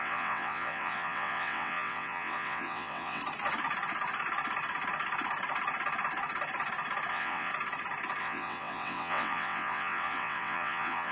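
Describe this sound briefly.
Diesel tractor engines running steadily.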